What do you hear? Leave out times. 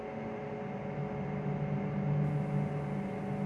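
A steady low droning hum of several held tones over a hiss, the lowest tones swelling and fading slightly.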